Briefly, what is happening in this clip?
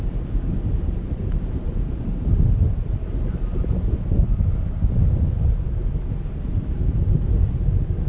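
Wind buffeting the microphone of a camera flying with a parasail high over the sea: a steady, deep rumble that swells and eases in gusts.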